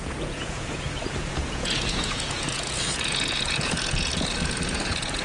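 Large spinning carp reel being cranked under load while a hooked carp is played, giving a fast ticking whirr from its gears. The winding starts about one and a half seconds in and grows louder.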